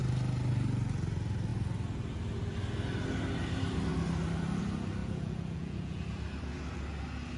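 A motor vehicle engine running close by with a steady low hum, slowly fading away over the last few seconds.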